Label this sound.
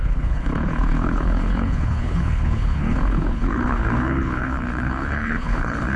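dirt bike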